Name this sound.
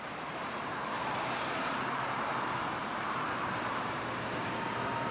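tractor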